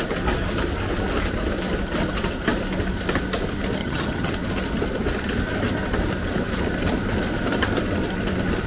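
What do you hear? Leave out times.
Wheeled suitcases and a luggage trolley rolling over a tiled floor, a continuous rumble with the wheels clacking over the tile joints, mixed with footsteps. A faint steady hum runs underneath.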